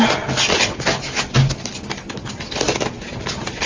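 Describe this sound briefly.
Paper dollar bills rustling and crinkling as a thick stack is sorted and turned by hand, a quiet run of many short, irregular crackles and flicks.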